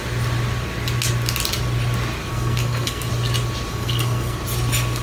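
Small crackles and clicks of a steamed blue crab's shell being broken and picked apart by hand, scattered and irregular, over a steady low hum.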